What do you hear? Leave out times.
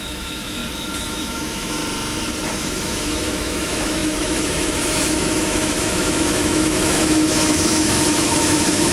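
A freight train passing through a station, hauled by an EH200 electric locomotive and made up of tank wagons.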